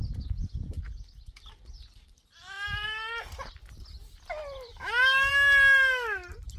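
A goat bleating twice: a call of about a second, then a longer, louder one of about two seconds.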